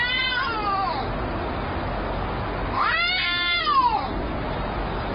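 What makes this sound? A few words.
cat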